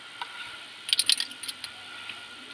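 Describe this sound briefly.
Metal spoon clinking and scraping against a small cup and a stainless steel pan as chili sauce is scraped in.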